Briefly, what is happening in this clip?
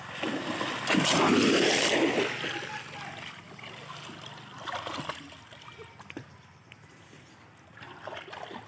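Splashing and sloshing in shallow water as bamboo cone fish traps are thrust down into it by people wading.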